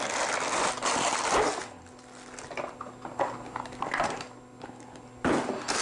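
Cardboard box and plastic packaging rustling and crinkling as a pop filter is taken out, with scattered small clicks in the middle. The loudest crinkling comes near the end as the plastic bag is handled.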